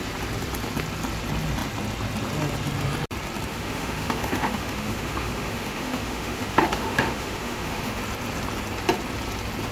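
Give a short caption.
Stuffed eggplants simmering in tomato sauce in an open pan, bubbling and sizzling steadily.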